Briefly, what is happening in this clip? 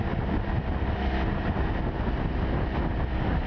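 BMW F 800 GS Adventure's parallel-twin engine running while the motorcycle is ridden, under a strong rush of wind noise.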